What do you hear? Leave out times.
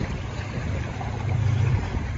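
Small waves lapping on a gravel shore, under a low steady hum of distant motorboat engines.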